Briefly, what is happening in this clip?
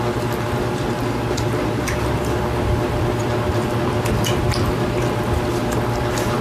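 Close-up eating sounds: wet chewing, lip smacks and small mouth clicks as two people eat rice and fish with their hands, over a steady low hum.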